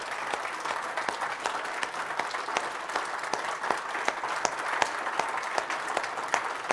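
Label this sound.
applause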